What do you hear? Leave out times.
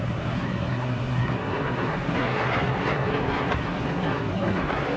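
ATV engine running steadily under way on a dirt trail, with wind buffeting the microphone.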